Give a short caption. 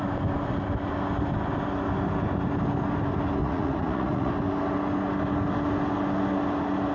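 Case 1650M LGP crawler bulldozer working, its diesel engine running steadily under load at a constant note while it pushes heavy wet soil.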